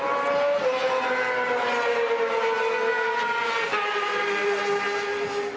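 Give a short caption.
600cc supersport racing motorcycles running at high revs, several engines together, their pitch rising as they accelerate and dipping at each gear change.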